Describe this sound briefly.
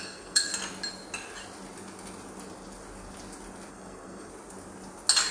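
Kitchen utensils (fork, wooden spatula and spoon) clinking and scraping against a frying pan, a plate and a small ceramic bowl over faint frying. The sharp knocks are scattered.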